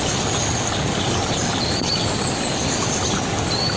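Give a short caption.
Forest ambience: a steady soft hiss with short, high chirps scattered all through, and an occasional faint tick.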